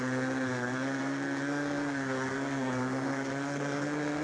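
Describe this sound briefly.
Single-cylinder four-stroke dirt bike engine running under steady throttle while riding, its pitch wavering up and down.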